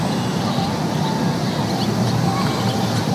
Humboldt Park Lagoon, Chicago, IL, USA - 20160718 194705
July 2016